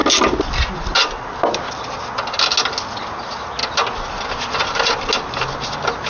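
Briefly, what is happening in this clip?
Hand ratchet wrench clicking in quick runs as the rear suspension bolts are tightened, with shorter bursts and a few metal clinks later on.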